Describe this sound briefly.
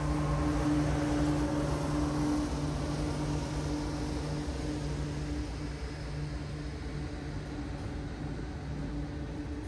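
Freight train cars rolling past: a continuous rumble of steel wheels on rail with a steady low drone.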